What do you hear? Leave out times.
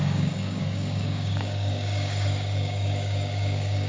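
Refrigeration vacuum pump running steadily with a low hum and a slow, even pulsing, pulling a vacuum on a refrigerator's sealed system through a manifold gauge before gas charging.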